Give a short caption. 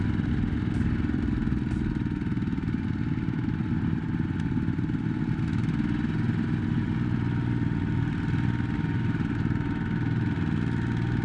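Single-cylinder diesel engine of a walk-behind two-wheel tractor running steadily under load as the tractor churns through deep mud.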